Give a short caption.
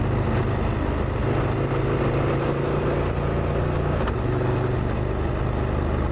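KTM 1290 Super Duke GT's V-twin engine pulling the motorcycle along, its pitch shifting in steps as the revs change.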